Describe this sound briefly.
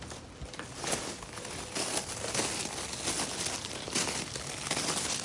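German shepherd chewing on a hard chew treat.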